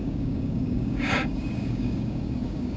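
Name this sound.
gasping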